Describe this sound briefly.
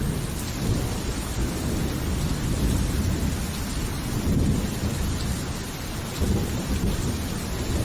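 Steady rain with rolling thunder.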